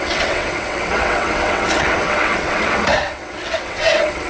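Old pedestal drill running as its 22 mm bit cuts through a sheet-metal light bracket, a steady cutting noise with a sharp click about three seconds in, after which the noise drops away and a few light knocks follow.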